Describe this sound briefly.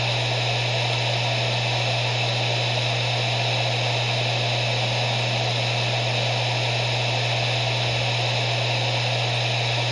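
Maxtor MaXLine Plus II 250GB 7200 RPM hard drive spinning at speed: a steady low hum with hiss.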